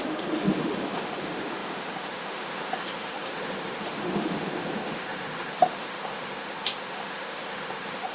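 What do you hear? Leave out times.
Steady rain falling during a thunderstorm, with scattered sharp drips striking a surface.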